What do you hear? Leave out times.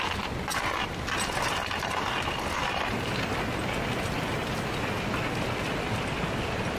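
Roasted coffee beans rattling and clicking as they are poured into a stainless steel hand coffee grinder, with a denser clatter as the crank handle is fitted.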